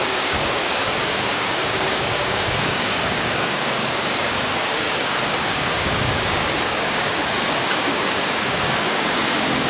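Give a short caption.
Steady, even hiss of outdoor ambience, with a few faint ticks.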